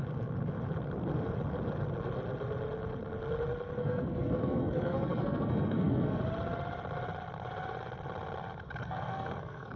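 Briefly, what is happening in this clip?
Wind buffeting the microphone of a balloon-borne 360 camera payload in flight.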